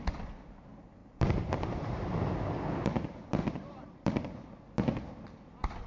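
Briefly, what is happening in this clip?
Daytime aerial fireworks: a rapid, irregular run of sharp bangs from bursting shells.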